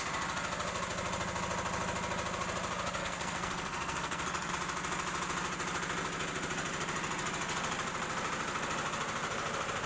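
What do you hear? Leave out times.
Horizontal single-cylinder diesel engine running steadily with an even, rapid knock, driving a rice huller.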